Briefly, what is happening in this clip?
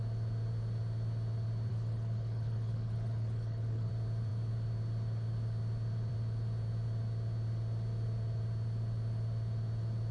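Steady drone of a Cessna 182 Skylane's piston engine and propeller in cruise, heard inside the cabin, with no change in pitch or level.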